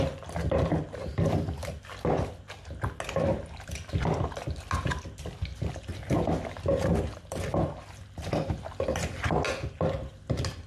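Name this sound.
mortar and pestle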